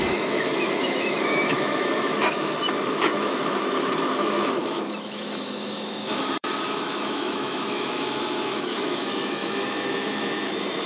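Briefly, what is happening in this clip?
Diesel engines of heavy construction machinery running, heard in several takes that change abruptly from one to the next.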